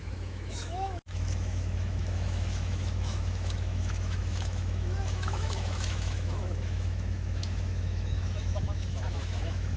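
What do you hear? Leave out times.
A small engine running steadily with a constant low drone, with faint voices and scattered splashes over it.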